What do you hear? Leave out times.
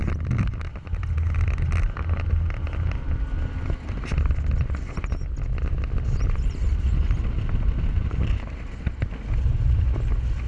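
Bass boat under way with its Mercury OptiMax 150 outboard running, nearly buried under heavy wind rumble and buffeting on the console-mounted microphone.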